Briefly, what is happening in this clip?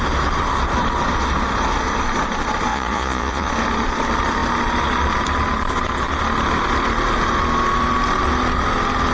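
Go-kart engine heard from onboard the kart, its pitch climbing along the straights and dropping back into the corners several times, over a steady low rumble.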